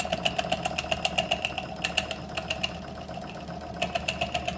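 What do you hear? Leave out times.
1909 Carette hot air (Stirling-type) model engine running.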